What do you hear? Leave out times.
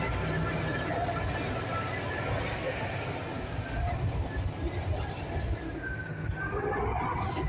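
Diesel engine of a Ural army truck running as the truck drives slowly past at close range.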